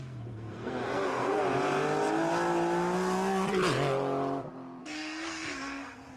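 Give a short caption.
Rally cars at full throttle on a tarmac stage, passing one after another: the engines rev up and drop in pitch through gear changes. Three loud passes, each cut off abruptly.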